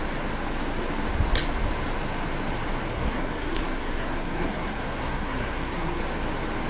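Fingers mixing and squishing vegetable pulao rice with raita on a plate, a soft, wet squish, with one sharp click about a second in.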